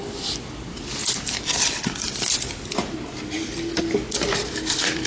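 A trading card being handled and fitted into a clear plastic card holder: plastic crinkling and a series of sharp clicks, several of them loud, from about a second in.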